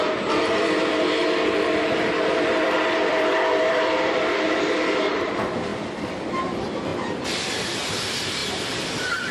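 Nickel Plate Road No. 765 steam locomotive's whistle sounding a long chime blast of several steady notes together, which ends about halfway through. Under and after it, the loud steady noise of the passenger train rolling along the rails.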